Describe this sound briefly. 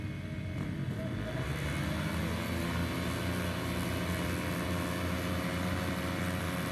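Many motocross bikes running together at the starting gate: a loud, steady din of engines whose pitch shifts now and then.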